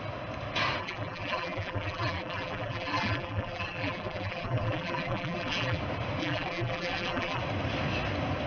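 Class 17 'Clayton' diesel locomotive drawing slowly into the platform, its engine running with a steady drone, broken by irregular short clatters from the wheels on the track.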